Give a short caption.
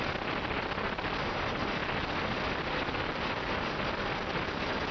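Loud, steady, harsh noise from a RunCam 2 action camera's own audio on a flying RC model, with a thin high whine on top; the motors and propellers cannot be picked out under it. The uploader calls it a horrible sound and suspects a camera hardware or firmware fault.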